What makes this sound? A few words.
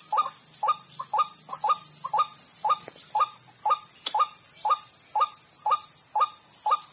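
waterhen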